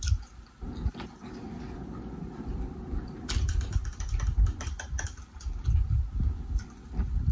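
Close-miked chewing of a mouthful of roast chicken: irregular wet mouth clicks and smacks over low jaw thumps, busiest in the middle.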